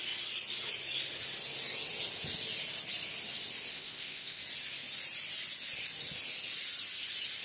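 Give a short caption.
A flock of budgerigars chattering and chirping without a break, a dense, steady mass of overlapping high-pitched calls.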